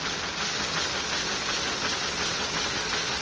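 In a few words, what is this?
pneumatic engine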